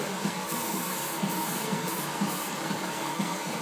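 Aerosol hairspray can sprayed onto short hair in several short hisses, over a steady background hiss.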